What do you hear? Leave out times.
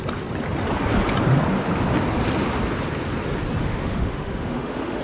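Waves washing against the rocks of a jetty, with wind buffeting the microphone.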